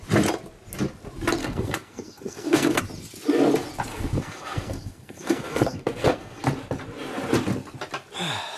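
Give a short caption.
Irregular knocks, thuds and scrapes of a vintage sinusoidal unit's stuck inner chassis being worked loose and pulled out of its wooden carrying case, ending in a longer scrape as it slides free.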